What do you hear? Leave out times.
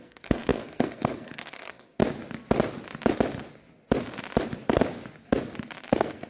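Aerial fireworks display.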